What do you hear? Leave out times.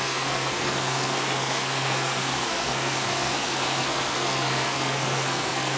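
Steady rush of churning wake water behind a moving boat, with the boat's engine droning underneath at a constant pitch.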